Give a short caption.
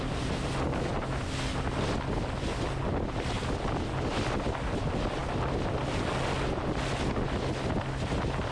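Wind buffeting the microphone on a small fishing boat at sea, over a steady low drone from the boat's engine.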